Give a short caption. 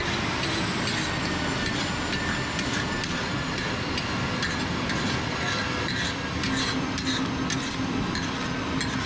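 Egg mixture cooking on a large flat iron griddle, a steel spatula scraping and tapping against the iron over a steady noisy background.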